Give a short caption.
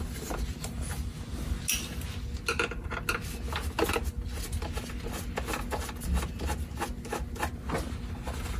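Phillips screwdriver backing small screws out of a plastic pump cover: faint scratching and ticking of the driver in the screw heads, broken by a few sharp metal clicks. A low steady hum runs underneath.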